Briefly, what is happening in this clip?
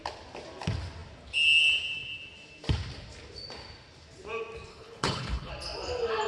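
Indoor volleyball play on a hardwood gym court: repeated sharp smacks of hands on the ball and the ball striking the floor, short high sneaker squeaks, and players' shouts, all echoing in the large hall.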